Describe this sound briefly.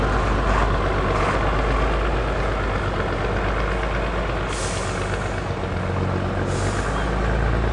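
Tatra 813 8x8 truck's diesel engine working under load as the truck crawls over a steep dirt mound, its level swelling and falling with the throttle.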